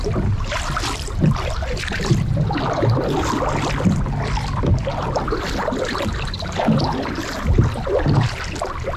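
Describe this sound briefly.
Kayak paddle dipping and splashing in calm river water, stroke after stroke, from a folding kayak.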